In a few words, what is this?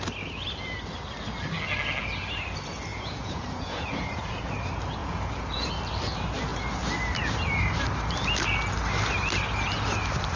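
sheep grazing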